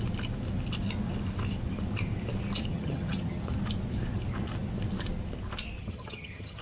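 Close-up chewing of a mouthful of roast beef and cheddar sandwich, with many small wet mouth clicks over a low steady hum that fades about five and a half seconds in; a few soft thumps near the end.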